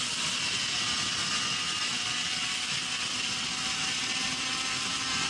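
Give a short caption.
Onboard sound of a racing motorcycle at speed on a track: heavy wind rush over the engine, whose pitch climbs as it accelerates.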